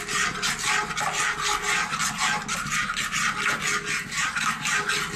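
A metal fork stirring thick cooked mango pulp in a kadhai, scraping and rubbing against the pan in quick regular strokes, about three a second.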